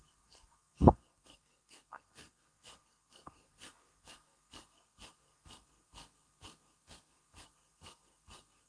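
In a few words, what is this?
breathing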